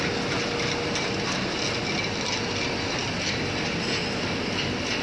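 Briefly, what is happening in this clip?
Tornado Cave Service separator running under load: a dense, steady rattle and rush as road sweepings and forest litter are fed through it and the separated grit and soil pour out, with a steady machine hum beneath.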